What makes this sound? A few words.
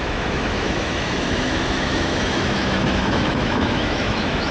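diesel train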